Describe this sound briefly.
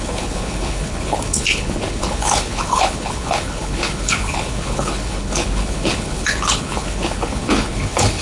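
A person chewing and biting food close to the microphone: moist mouth clicks and small crunches at irregular intervals.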